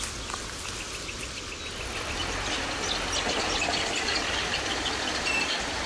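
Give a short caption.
Birds chirping over a steady outdoor hiss.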